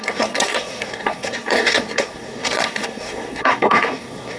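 Smith & Wesson SWAT knife blade slitting through a cardboard shipping box, a run of short, uneven scratchy strokes as the blade is pushed along the seam. The two strongest strokes come close together a little after halfway.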